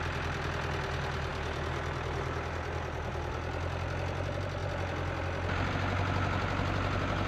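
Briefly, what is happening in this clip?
International Harvester 785 tractor's diesel engine running steadily under load while pulling a reversible plough through the soil.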